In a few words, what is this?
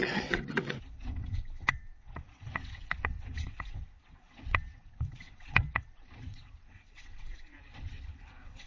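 boat paddling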